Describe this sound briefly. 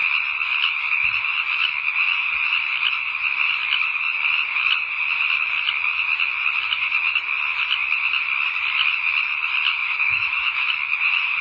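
Dense, steady night chorus of frogs calling, many rapid overlapping calls with no pause.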